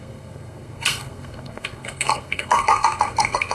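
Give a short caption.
Computer keyboard typing.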